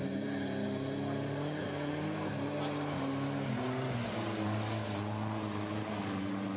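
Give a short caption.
Off-road 4x4 engines revving up and down under load as the vehicles drive through a river.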